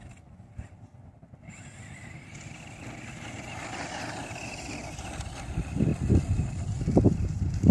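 A radio-controlled 4WD truck's motor whines as it drives on loose sand, getting louder from about one and a half seconds in. From about five and a half seconds in, irregular low thumps and rumbles come in and become the loudest sound.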